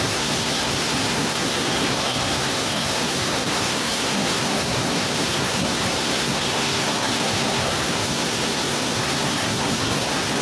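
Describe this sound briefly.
Wall saw running and cutting through a wall: a loud, steady noise.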